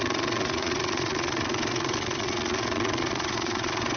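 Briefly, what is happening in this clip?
Cine film projector running steadily, a constant mechanical whir with an even hum.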